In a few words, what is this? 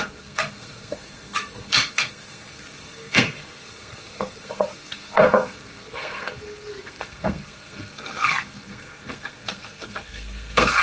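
spoon in pot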